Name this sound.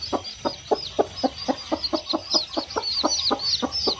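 chicken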